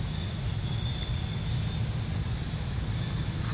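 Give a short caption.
Steady high-pitched insect chorus over a low rumble, with a few faint clicks.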